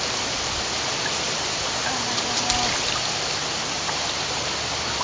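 Steady rush of stream water flowing over a shallow riffle, with a few faint ticks about two and a half seconds in.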